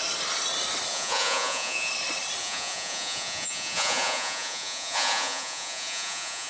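Narrow-gauge steam tank locomotive (Victorian Railways NA class 2-6-2T) moving off slowly under steam. A steady hiss of steam is broken by a few slow, uneven exhaust chuffs, about a second and more apart.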